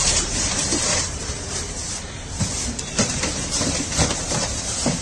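Plastic wrapping crinkling and rustling as an alloy wheel is unwrapped in its cardboard box, with several short knocks.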